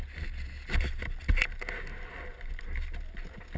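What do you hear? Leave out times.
Wind buffeting the microphone in a fluctuating low rumble.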